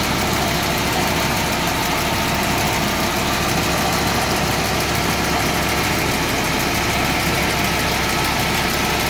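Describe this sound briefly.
Audi five-cylinder engine idling steadily.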